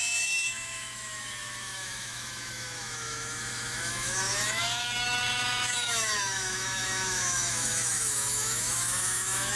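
Dremel rotary tool running with a tiny number 54 drill bit, its high motor whine sagging and recovering in pitch a few times as the bit bores into a wooden dowel.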